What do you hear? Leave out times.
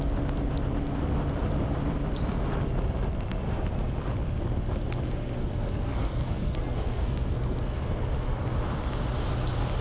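Honda PCX scooter's single-cylinder engine running at speed under wind buffeting on the helmet microphone, with the hiss of tyres on wet asphalt.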